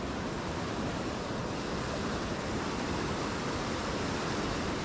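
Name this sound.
river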